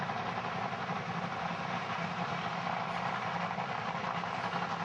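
Top Fuel dragster's supercharged nitro V8 idling loud and steady in a pit warm-up. It cuts in abruptly just after the start.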